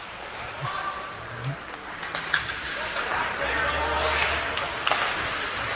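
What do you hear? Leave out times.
Ice hockey play in an indoor rink: sticks and puck clacking and knocking.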